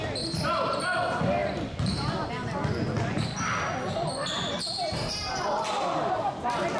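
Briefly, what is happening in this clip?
Basketball game sounds in a gym: the ball bouncing on the hardwood court with many short knocks, amid indistinct voices of players and spectators, all echoing in the large hall.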